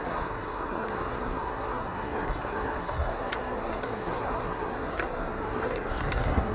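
Steady rush of flowing river water, with a few faint clicks about halfway through.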